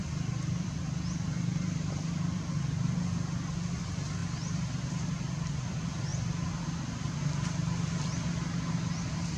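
A steady low drone, even throughout, with short high rising chirps repeating every second or two over it.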